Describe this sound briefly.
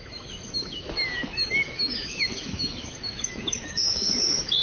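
Many small birds chirping and calling over the steady rush of a shallow, stony river.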